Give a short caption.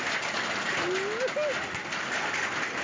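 Heavy hail falling with rain, a dense hiss of countless small hailstone impacts on concrete ground.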